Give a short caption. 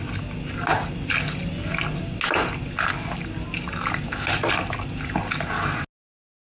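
Raw chicken being mixed by hand into a thick yogurt-and-spice marinade in a plastic tub: irregular wet squelching and squishing, with a few sharp clicks against the tub.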